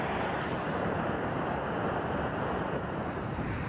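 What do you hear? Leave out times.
Snowmaking gun blasting snow across the slope: a loud, steady rushing hiss.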